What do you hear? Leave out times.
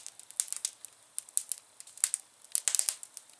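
Wood fire crackling in a steel barrel stove, with irregular sharp pops and snaps.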